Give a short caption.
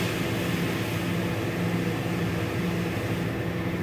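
PDQ ProTouch tandem soft-touch car wash running over a car: a steady machine hum under the hiss of spraying water.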